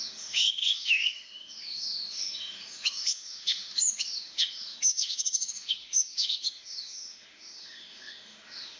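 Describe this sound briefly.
Orange-headed thrush singing.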